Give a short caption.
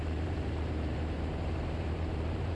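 Piper Super Cub's piston engine and propeller droning steadily in flight.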